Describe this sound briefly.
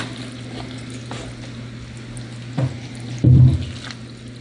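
Cooked macaroni tipped into a pot of cheese sauce and stirred in with a spatula: soft wet squishing and light scrapes.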